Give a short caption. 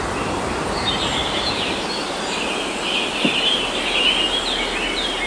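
Many small birds calling and twittering at once in a dense, continuous chatter over a steady outdoor hiss.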